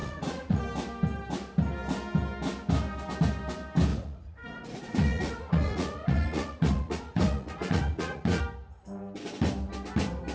During the annual feast in Court-St-Etienne, the fanfare paces in the street.